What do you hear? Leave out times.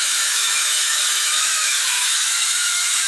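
Skil 18-volt cordless circular saw with a 5 3/8-inch blade ripping a long cut through 3/4-inch plywood: a loud, steady whine of blade through wood, its pitch wavering slightly, with the saw not bogging down.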